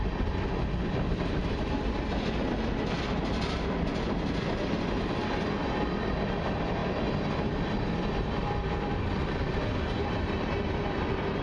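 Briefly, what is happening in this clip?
Freight train of tank cars and covered hoppers rolling slowly past, a steady sound of steel wheels running on the rails.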